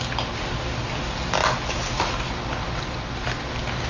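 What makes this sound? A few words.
cardboard box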